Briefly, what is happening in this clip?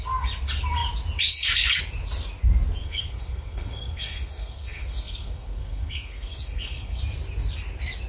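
Small birds chirping in short, frequent calls.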